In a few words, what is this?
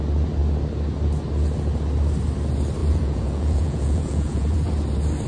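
engine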